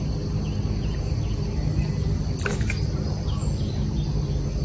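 Pondside outdoor ambience: a steady high insect drone over a low background rumble, with a few short bird chirps and one sharp click a little past halfway.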